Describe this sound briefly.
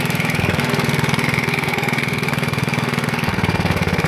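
Single-cylinder Johnson Iron Horse engine running steadily.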